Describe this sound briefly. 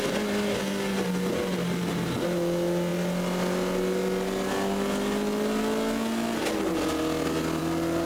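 Talbot Sunbeam 1600 Ti's 1.6-litre four-cylinder engine under race load, heard from inside the cabin. Its pitch climbs through each gear and drops sharply at the gear changes and lifts for corners, several times.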